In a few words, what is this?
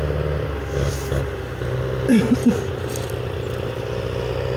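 vehicle engine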